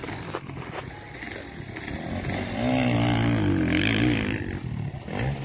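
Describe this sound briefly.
Dirt bike engine running and revving, rising and falling in pitch.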